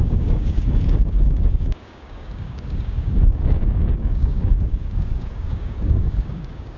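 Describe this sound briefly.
Wind buffeting the microphone in gusts, coming and going in loud low surges. Footsteps on an icy trail come through.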